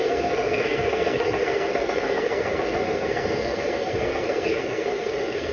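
Diesel railway engine idling with a steady, unchanging note.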